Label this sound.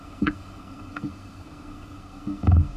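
water sloshing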